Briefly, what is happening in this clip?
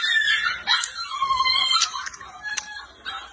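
A dog whining and yelping in high-pitched, falling cries, begging for food.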